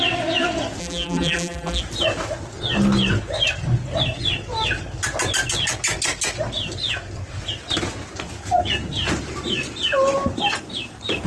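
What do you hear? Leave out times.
Chickens clucking and giving short high calls in little groups. A quick run of sharp clicks.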